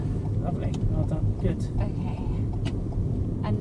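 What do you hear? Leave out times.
Steady low road and engine rumble inside the cabin of a moving car, with voices talking on and off over it.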